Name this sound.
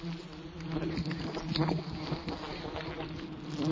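bee swarm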